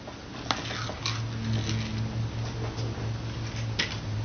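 A few faint, sharp clicks and taps of small metal tools and a plastic parts dish being handled on the work surface, over a low steady hum.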